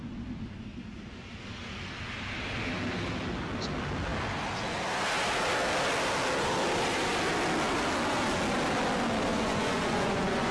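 Rocket Lab Electron rocket's nine kerosene Rutherford first-stage engines at liftoff: a low rumble that swells about two seconds in and again about five seconds in, then holds steady and loud as the rocket climbs.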